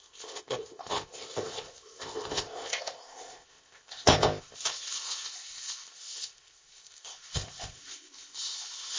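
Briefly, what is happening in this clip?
A laptop cooling pad's cardboard box being handled and opened: irregular knocks, scrapes and rustles of cardboard.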